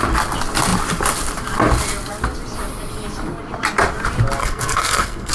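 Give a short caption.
Cardboard hobby box being opened and its foil-wrapped trading card packs pulled out and set down on a table: irregular crinkles of foil, light taps and clicks of handling.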